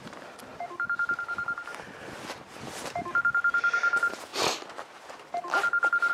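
Smartphone ringtone for an incoming call: a short low beep, then a fast-pulsing higher beep about a second long. The pattern sounds three times, every couple of seconds. Brief rustling noises fall between the rings.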